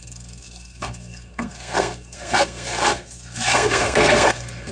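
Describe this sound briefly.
A spatula scraping and stirring brown sugar into melted butter in a nonstick frying pan: a string of short rubbing scrapes.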